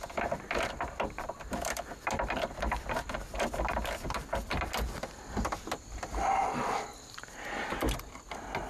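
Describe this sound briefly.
Irregular metallic clicks, knocks and jingling from hand tools and loose bolts being handled during work on an old semi truck.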